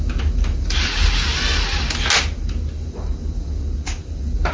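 Bolts and hand tools being handled at an engine block: a soft rustle, then one sharp metallic click a little over two seconds in, with a few lighter clicks near the end, over a steady low hum.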